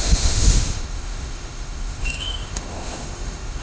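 A pause between spoken phrases: a soft breath in the first second, then low steady background noise with a few faint, very brief high-pitched tinkles.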